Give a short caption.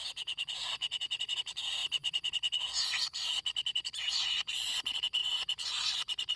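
White-throated kingfisher nestlings begging in the nest burrow: a steady, high, rapidly pulsed buzz runs throughout.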